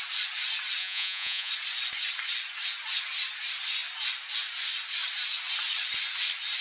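Insects calling in chorus: a high-pitched hiss pulsing about four times a second.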